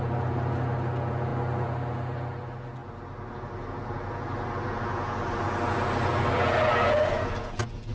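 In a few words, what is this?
truck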